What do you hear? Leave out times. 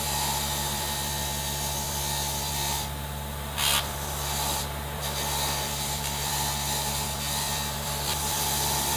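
Bench grinder motor coming up to speed and settling into a steady hum.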